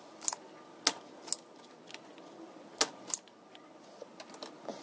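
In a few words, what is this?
soldering tools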